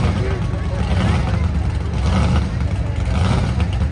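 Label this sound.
truck engine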